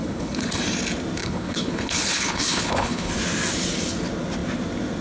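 A page of a paper picture book being turned by hand: a couple of light ticks, then a soft papery swish about two seconds in as the page goes over and is laid flat.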